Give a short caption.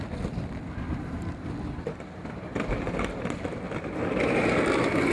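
Inline skate wheels rolling on a concrete sidewalk.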